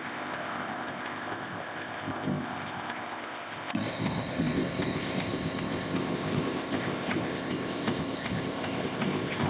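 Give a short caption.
1992 Dennis SS 237 fire engine's diesel engine running steadily as the truck drives along.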